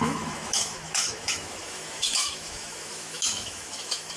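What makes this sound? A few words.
cooking pan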